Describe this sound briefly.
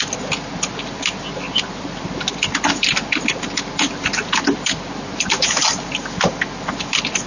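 Typing on a computer keyboard: irregular runs of sharp keystroke clicks with short pauses between them.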